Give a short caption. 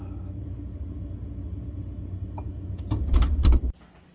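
Low steady hum from inside an open refrigerator while bottles and a can are handled on its shelves.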